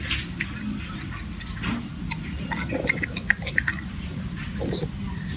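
A child chewing a Starburst chewy candy with her mouth open, close to the microphone: a run of irregular wet smacks and clicks.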